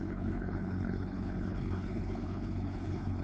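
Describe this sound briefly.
Yanmar 825 hp marine diesel engine of a river ferry running with a deep, steady roar.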